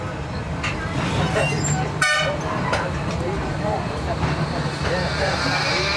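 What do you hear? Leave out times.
Electric tram running with a steady low rumble under passenger chatter.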